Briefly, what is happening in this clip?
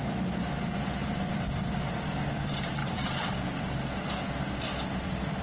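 Engines of laden light trucks running low and steady as they labour up a muddy dirt road.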